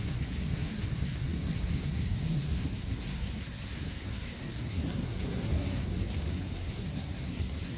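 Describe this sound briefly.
Heavy rain pouring steadily over near-continuous low rolling thunder.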